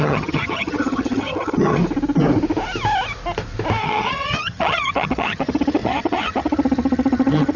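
Guinea pig purring: a low, fast-pulsing hum that settles in about halfway through and keeps going as it is stroked, after a few shorter, higher sliding sounds at the start.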